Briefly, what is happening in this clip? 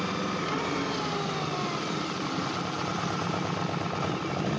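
Yamaha VMAX V4 motorcycle engine running while the bike is ridden, its note climbing and dropping in pitch several times as it accelerates, shifts and eases off, over steady road and wind noise.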